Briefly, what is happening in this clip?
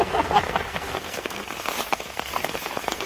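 Steady rain pattering, a dense run of small drop hits with no let-up.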